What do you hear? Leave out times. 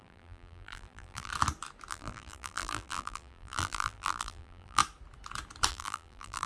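Hard plastic pieces of a Rua cube puzzle clicking and rattling as they are handled and pushed into the puzzle's core: clusters of small quick clicks, with a couple of short pauses.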